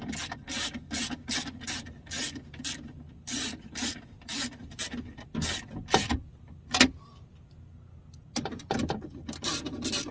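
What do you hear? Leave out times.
Hand ratchet clicking in long runs of quick clicks with short pauses between, as the bolts holding a window regulator motor to the door are tightened down.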